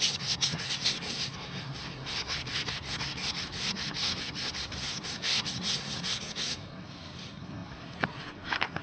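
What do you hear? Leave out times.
Green scouring pad of a kitchen sponge scrubbed hard over a tarnished brass kickplate, a dense abrasive rubbing made of many quick strokes.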